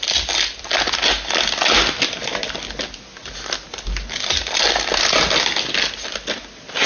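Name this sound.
card pack wrapper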